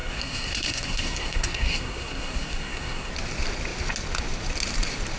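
Leaves and twigs rustling and crackling in dense undergrowth as people shift among the plants, in irregular snaps and ticks, over a low rumble of a handheld camera being moved.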